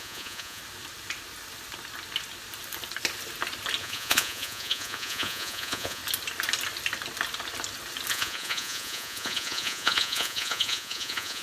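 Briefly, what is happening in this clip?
Karaage (starch-coated chicken pieces) deep-frying in vegetable oil in a wok.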